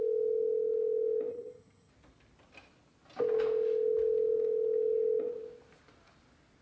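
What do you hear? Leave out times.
Telephone ringback tone, the ringing heard by a caller waiting on the line.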